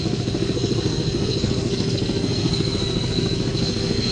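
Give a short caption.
Robinson R66 helicopter in flight, heard inside the cabin: the steady drone of the turbine engine and rotor with a high whine.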